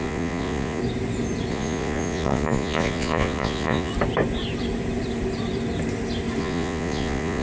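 Knife and fork clicking and scraping against a wooden cutting board as a ham steak is cut: a quick run of about eight clicks in the middle. Faint high chirping and a steady hum sit underneath.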